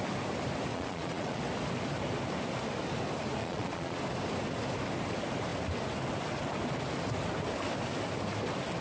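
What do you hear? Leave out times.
Stream water running steadily.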